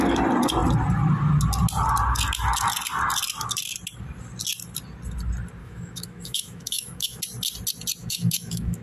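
Small sharp clicks and scrapes of a snap-off knife blade and small metal pieces handled in the fingers, coming thicker after the first few seconds.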